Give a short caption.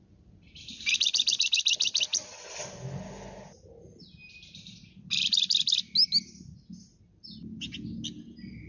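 A caged flamboyan songbird singing in bursts.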